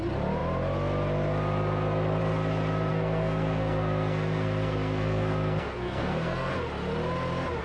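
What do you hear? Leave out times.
Stihl BR600 backpack leaf blower with a 64.8cc 4-MIX engine, running at a steady high speed.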